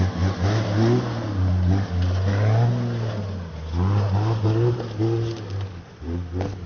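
Toyota LandCruiser 80 Series engine revving up and down in repeated surges as the four-wheel drive climbs over rocks. A single sharp knock comes near the end.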